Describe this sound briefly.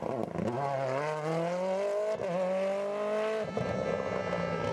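Mini John Cooper Works WRC rally car's 1.6-litre turbocharged four-cylinder accelerating hard.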